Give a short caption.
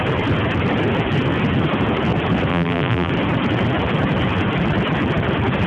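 Steady wind rush over a motorcycle-mounted microphone at road speed, with a 2002 Suzuki TL1000R's V-twin engine running underneath. The sound is even, with no gear changes or revving standing out.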